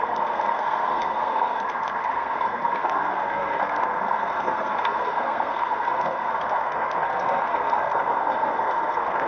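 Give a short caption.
Steady underwater ambience, a muffled hiss with scattered faint clicks and ticks.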